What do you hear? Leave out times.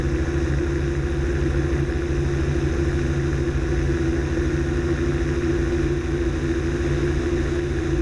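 Aerolite 103 ultralight's two-stroke engine and propeller droning steadily in cruise flight.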